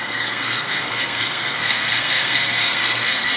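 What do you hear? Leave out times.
Hot air rework station blowing a steady hiss of hot air onto a MacBook Pro logic board to desolder a surface-mount chip, with a faint steady whine.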